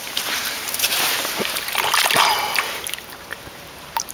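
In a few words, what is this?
creek water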